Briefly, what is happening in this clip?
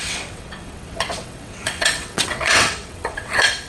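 Metal lathe spindle parts clinking and knocking on a steel workbench as they are handled.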